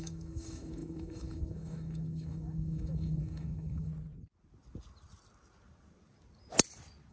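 A steady low hum with several held tones stops abruptly about four seconds in. Then comes one sharp crack of a golf club striking a teed ball on a tee shot.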